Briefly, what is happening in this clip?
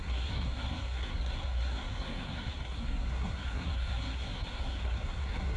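Hozaka 150 GNX motorcycle running steadily at cruising speed on a highway, its engine heard under strong wind rushing over the camera microphone.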